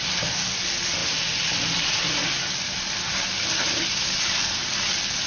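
Chopped vegetables frying in oil in a cast-iron pan, a steady sizzle, while a wooden spoon stirs and scrapes them around the pan.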